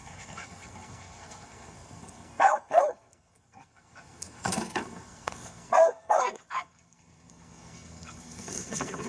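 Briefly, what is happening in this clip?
A small terrier barking in short, sharp bursts in several clusters.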